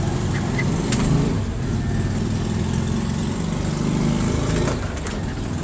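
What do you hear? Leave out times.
Steady low rumble of distant road traffic, with a couple of faint clicks.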